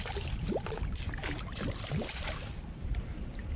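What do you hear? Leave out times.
A hooked fish splashing and thrashing at the water's surface beside a kayak as it is reeled in, with water sloshing against the hull in irregular bursts.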